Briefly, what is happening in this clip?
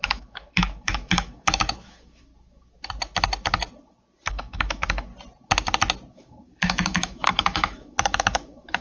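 Typing on an Epomaker GK96S mechanical keyboard with lubed Gateron Yellow linear switches and YMDK 9009 retro keycaps: fast runs of keystrokes broken by short pauses.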